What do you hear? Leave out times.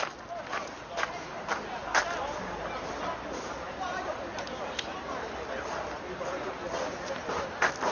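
Outdoor ambience of indistinct voices of people talking, with irregular sharp clicks and knocks throughout.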